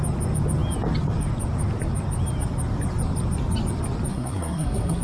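Wind rumbling on the microphone, with an insect chirping high and steady at about five pulses a second and a few faint bird chirps.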